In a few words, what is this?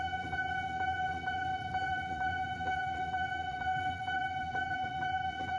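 crossing bell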